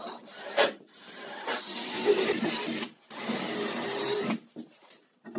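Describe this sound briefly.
A cordless drill driving screws into a plywood cabinet panel, in short irregular spurts, along with scraping and rubbing of wood between them.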